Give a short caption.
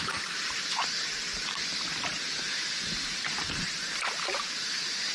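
Small water plinks and light lapping around a small inflatable boat.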